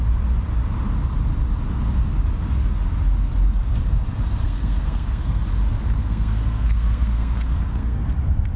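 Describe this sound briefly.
Road traffic passing on a wet city street.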